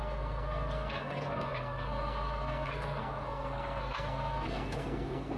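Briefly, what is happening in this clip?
Caterpillar D4 7U bulldozer's diesel engine running steadily as it pushes through gorse.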